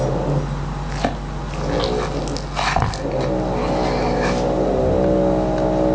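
Steady, even hum of a running motor with several pitches. Over it come a few short knocks and crunches, about one and two and a half seconds in, as a knife cuts through a crisp pan-fried potato cake onto a wooden board.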